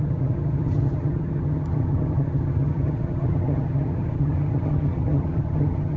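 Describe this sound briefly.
Mazda CX-5 heard from inside the cabin, accelerating at highway speed: a steady low rumble of engine and road noise.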